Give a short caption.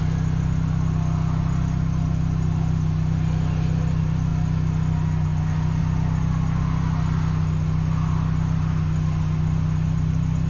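Car engine idling steadily at a constant low pitch, heard from inside the cabin of the car while it sits stopped.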